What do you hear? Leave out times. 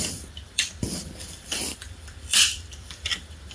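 Irregular sharp clicks and light rattles of hard plastic toy figures being handled. They come in scattered clusters.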